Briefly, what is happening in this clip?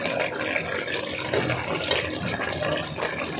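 Chicken and potatoes simmering in a spiced gravy in a cooking pot: a steady sound of bubbling liquid.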